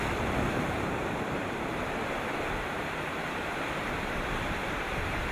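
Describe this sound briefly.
Steady rushing noise, like surf or hiss.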